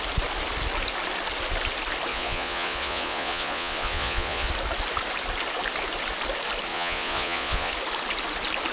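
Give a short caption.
Mountain stream running over rocks, a steady rushing and babbling of water with irregular low rumbles underneath.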